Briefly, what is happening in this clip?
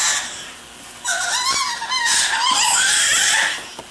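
A baby's high-pitched squeals and babbling, in two stretches of rising-and-falling cries.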